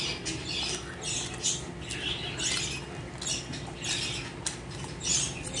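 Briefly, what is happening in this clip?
Close-miked chewing and lip-smacking of a person eating tandoori roti and chicken curry by hand.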